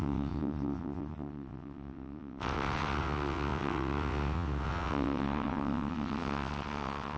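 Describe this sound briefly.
Loud car engines accelerating and revving on a street, cut together from several short clips so the sound changes abruptly a few times.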